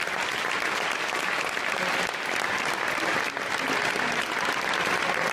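Large audience applauding, a dense, continuous clapping of many hands.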